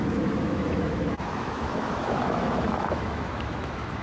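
Steady city traffic noise outdoors at night, with a brief dropout a little over a second in.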